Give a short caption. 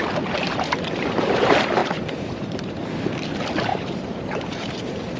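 Wading in chest waders through shallow pond water and dead cattails.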